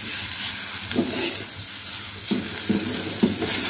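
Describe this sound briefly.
Chopped onion sizzling in hot desi ghee in a steel pan over a low flame, being stirred, with the spatula scraping the pan several times. The onion is being stir-fried until soft and translucent.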